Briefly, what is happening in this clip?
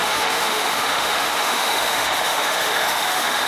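International 7.6-litre inline-six turbo diesel of a truck running steadily at idle.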